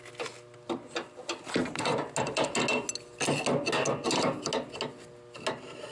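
Adjustable wrench working a brass propane line fitting onto an RV furnace's gas inlet: a run of irregular metal clicks and scrapes.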